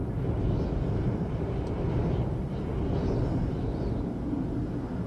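Gale-force storm wind blowing hard, a steady low rumble that buffets the microphone and rises and falls in gusts.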